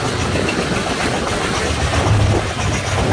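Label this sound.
truck engine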